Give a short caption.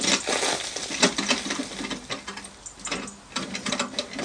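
Wood chip tipped out of a wheelbarrow.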